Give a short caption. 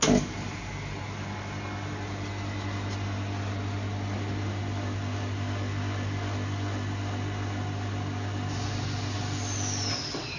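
Chamber vacuum packing machine running a cycle.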